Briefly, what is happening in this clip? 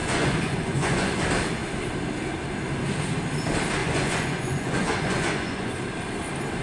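Double-deck and single-level passenger coaches of a departing train roll past at low speed.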